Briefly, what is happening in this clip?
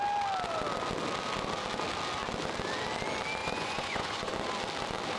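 Fireworks display: a continuous barrage of rapid bangs and crackling from shells bursting, with several long whistling tones rising and falling over it.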